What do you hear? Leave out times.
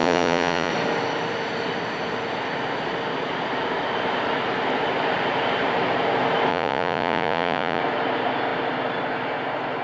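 Class 225 diesel-hydraulic locomotive running light, its MTU 12 V 956 TB 10 diesel engine working hard.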